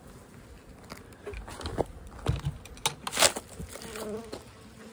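Honey bees buzzing around an opened hive, with a few knocks and scrapes of wood and plastic as the bucket feeder and wooden cover are lifted off, the loudest about two to three and a half seconds in.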